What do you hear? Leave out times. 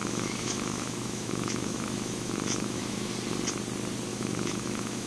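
A kitten purring steadily and contentedly while being petted.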